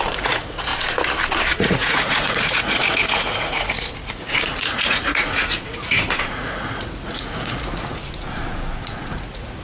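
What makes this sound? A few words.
coins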